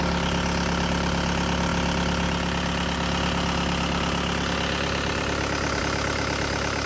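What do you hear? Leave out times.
Caterpillar 262C skid steer loader's diesel engine running steadily, heard close up in the open engine compartment.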